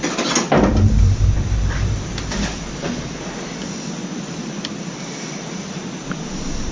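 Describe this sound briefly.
Screwdriver working on the metal brackets of a Mercury outboard powerhead.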